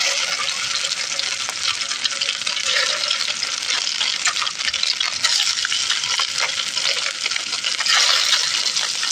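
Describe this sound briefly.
Fish fillets sizzling and crackling as they fry in hot oil in a camp-stove pan.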